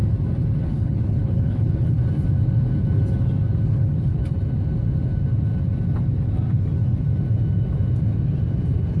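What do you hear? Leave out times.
Jet airliner cabin noise during the climb after takeoff, heard from a window seat over the wing. The engines and airflow make a loud, steady low rumble, with a few faint, steady whining tones above it.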